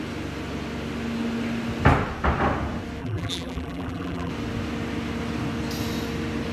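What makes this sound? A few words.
machine hum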